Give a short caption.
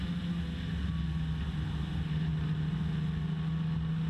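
Dodge Neon race car's four-cylinder engine running hard, heard on board.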